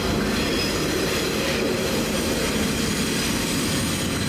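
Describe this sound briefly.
Double-stack container train passing on a curve.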